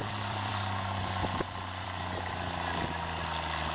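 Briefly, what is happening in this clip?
Cockshutt 40 tractor's six-cylinder engine working hard while pulling a weight-transfer sled, running steadily with its pitch slowly dropping as the load pulls it down.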